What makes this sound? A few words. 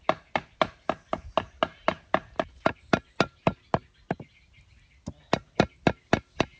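cleaver chopping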